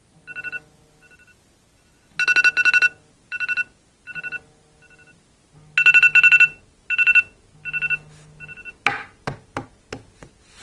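iPhone alarm tone going off: bursts of rapid two-tone beeps, each burst fading away in quieter repeats, about every three seconds. About nine seconds in it stops with a sharp click as the alarm is turned off, followed by a few taps and knocks of the phone being handled.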